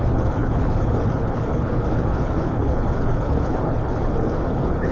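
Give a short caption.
Steady engine and road noise inside a van's cabin while it drives at highway speed.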